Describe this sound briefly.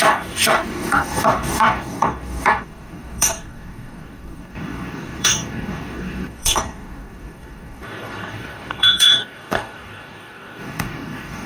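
Chef's knife slicing an onion into rings on a wooden cutting board.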